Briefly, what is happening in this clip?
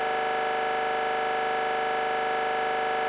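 Building fire alarm sounding one continuous, unbroken tone, loud and steady in pitch: the signal to evacuate.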